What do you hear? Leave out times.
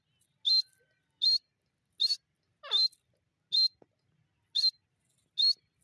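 Grey francolin calling.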